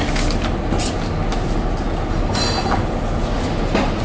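Scattered light clicks and knocks of hands handling connectors and wiring while mains supply is hooked up to an inverter AC circuit board, over a steady low hum. A brief faint high tone sounds a little past the middle.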